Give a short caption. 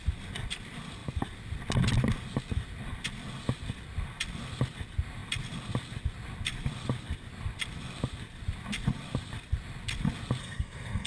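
Cross-country skis gliding and scraping in groomed classic tracks.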